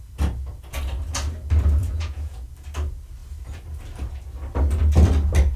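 A run of knocks, rustles and low thumps close to the microphone, loudest about one and a half seconds in and again around four and a half seconds in.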